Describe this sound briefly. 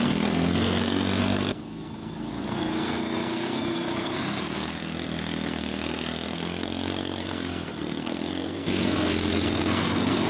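Small engines of ride-on vehicles running steadily while under way, a green mini garden tractor among them.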